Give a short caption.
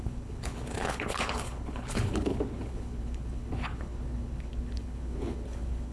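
Plastic Lego pieces clicking and clattering as they are handled, sorted through on the table and pressed together, in scattered irregular clicks over a faint steady hum.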